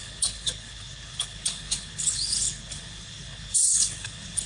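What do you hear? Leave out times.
Newborn long-tailed macaque giving a string of short, high squeaks.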